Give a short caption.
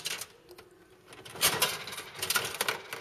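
Gashapon capsule-toy machine's dial being turned by hand, its ratchet clicking in quick runs.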